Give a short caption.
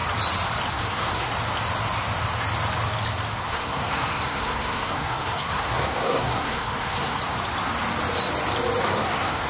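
Small garden water fountain splashing steadily, its jet of droplets falling back with a continuous patter.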